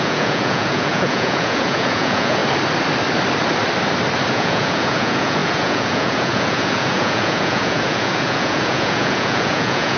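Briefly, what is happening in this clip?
Steady rush of a jungle waterfall and its cascading pools, an even hiss of falling water.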